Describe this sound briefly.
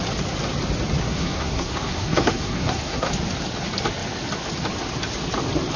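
Heavy rain falling steadily, with scattered ticks of drops striking nearby surfaces.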